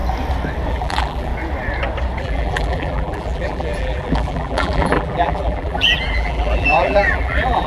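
Spectators' voices chattering around a bike polo court over a steady low rumble, with a couple of sharp knocks about half a second in and about four and a half seconds in; one voice comes through more clearly near the end.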